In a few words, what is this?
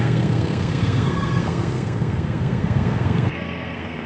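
bus horn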